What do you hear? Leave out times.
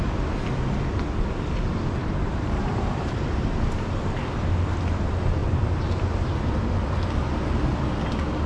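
Street traffic: motor vehicles running with a steady low rumble.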